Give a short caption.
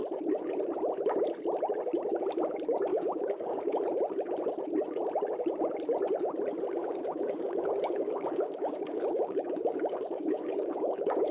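Aquarium water bubbling steadily as streams of air bubbles rise and break: a continuous, dense patter of small pops and gurgles with no pauses.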